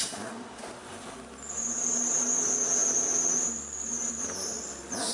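Ferrari F40's twin-turbo V8 running while the car stands still, with a steady high-pitched whine over it from about one and a half seconds in.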